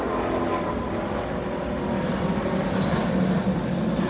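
Emirates Airbus A380's four jet engines at takeoff climb thrust, a loud steady roar. The high whine of the engine fans fades in the first second, leaving a deep rumble that grows toward the end as the plane climbs away.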